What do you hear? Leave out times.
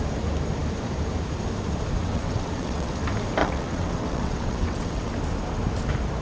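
Steady outdoor city background noise with a low rumble, broken by a few short light clicks and taps.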